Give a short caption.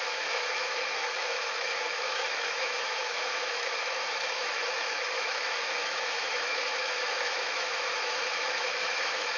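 Power-driven rotary cutter on a workshop machine running steadily while it cuts a tone-hole recess into a bassoon's wooden body, an even mechanical hum with several fixed tones and no breaks.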